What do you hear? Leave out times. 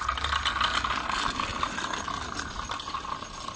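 Homemade hoverboard go-kart rolling over asphalt, its small wheels and frame rattling.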